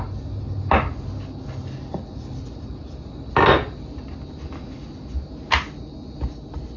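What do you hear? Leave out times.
Wooden rolling pin knocking and rolling against a wooden board while pastry dough is rolled out.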